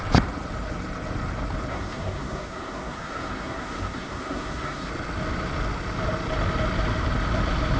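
Suzuki Gixxer motorcycle engine running steadily while riding at about 40 km/h, an even low rumble with no change in pace. Two short knocks come right at the start.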